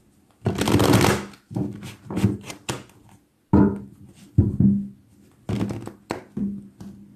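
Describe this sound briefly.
A deck of tarot cards being shuffled by hand.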